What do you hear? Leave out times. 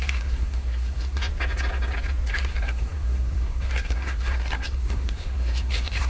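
A drawing tool scratching and rubbing on paper in short, irregular strokes, over a steady low hum.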